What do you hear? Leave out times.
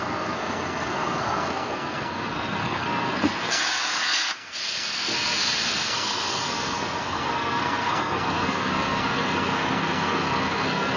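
Peterbilt semi truck's diesel engine running steadily as the truck drives in.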